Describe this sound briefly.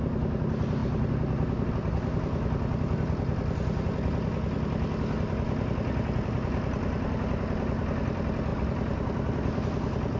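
Steady mechanical drone, like an engine running, holding an even level throughout, with a few faint short high sounds over it.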